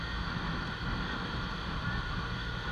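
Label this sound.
motorcycle engine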